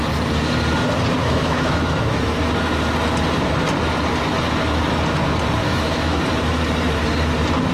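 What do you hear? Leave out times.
Heavy diesel earthmoving machinery running steadily.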